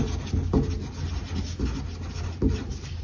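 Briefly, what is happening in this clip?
Pencil writing on paper: a run of faint, short strokes as a word is written out by hand.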